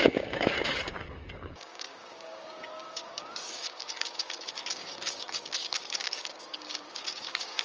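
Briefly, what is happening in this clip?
Ice on a driveway being chipped and pried up with a roofing shovel.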